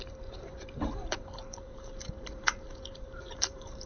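Close-up chewing of raw mature jengkol beans, with three sharp, crisp crunches spread through the chewing.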